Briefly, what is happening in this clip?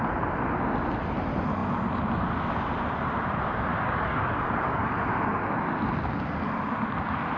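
Airliner engines running, heard as a continuous rushing noise that holds steady without a clear rise or fall.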